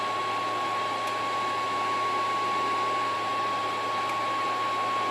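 Cooling fan of a CB linear amplifier running steadily: a constant whirring hiss with a steady high whine and a low hum underneath.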